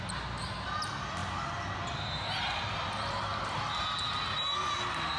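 Busy indoor volleyball gym din: volleyballs being struck and bouncing on the hardwood in quick, irregular knocks, over a constant crowd chatter, with high steady squeals now and then.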